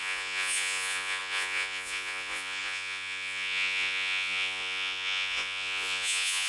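Crackling, buzzing hum of a lightsaber sound font playing through a small speaker, turning louder and hissier near the end.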